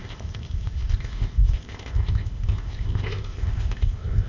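Old, sludgy engine oil draining in a steady stream from a big-block engine's oil pan, splattering off the tie rod that sits in its path and pattering down with many small drips.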